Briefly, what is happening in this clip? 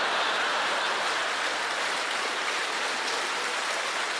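Theatre audience applauding, a dense steady clatter of many hands that starts the moment the joke's punchline ends.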